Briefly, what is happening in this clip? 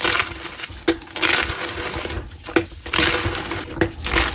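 Hands crushing and crumbling blocks of homemade plain gym chalk: a continuous run of dry crunches and crackles, broken by irregular sharper snaps as chunks break apart.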